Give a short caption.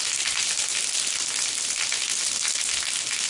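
Heavy rain falling steadily, a dense hiss of countless drops, with rainwater streaming and dripping off the eaves of a traditional Korean tiled roof.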